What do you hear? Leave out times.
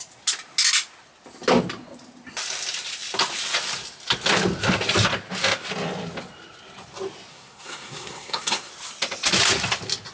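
Hands tearing and pulling wet ceiling paneling and pink fiberglass insulation out of an RV roof opening: a long run of irregular crackles, snaps and scrapes.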